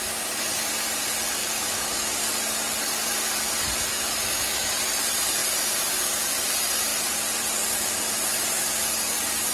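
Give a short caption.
Pressure washer running steadily: the pump's even hum under the hiss of the water jet rinsing foam off a car's paintwork.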